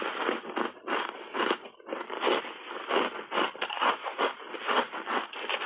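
Shaved ice coated in milk powder being chewed close to the microphone: a fast, irregular series of crisp crunches, several a second.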